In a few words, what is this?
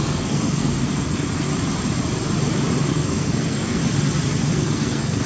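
ambient noise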